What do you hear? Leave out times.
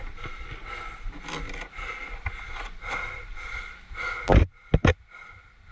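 Wind rumbling on the microphone as a climber hand-jams up a crack, with light scuffs.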